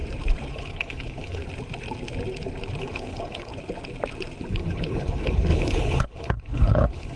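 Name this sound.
underwater bubbles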